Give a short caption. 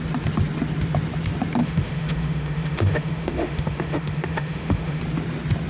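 Squeegee and hand working window tint film against the inside of a wet windshield, giving irregular sharp clicks and squeaks over a steady low hum.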